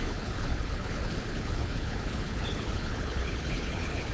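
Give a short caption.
Steady outdoor rumble and hiss with no breaks.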